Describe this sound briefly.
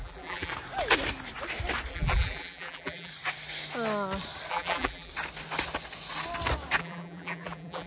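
Footsteps in packed snow, a steady run of short crunches.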